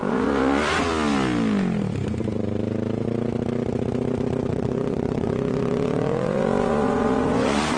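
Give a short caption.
Motorcycles with Graves Motorsport exhausts, one after the other.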